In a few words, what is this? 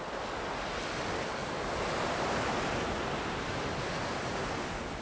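noise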